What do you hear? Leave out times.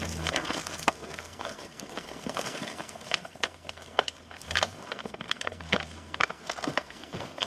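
Plastic rubbish and bags rustling and crinkling as trash is gathered by hand and stuffed into bags, with many irregular sharp crackles and clicks.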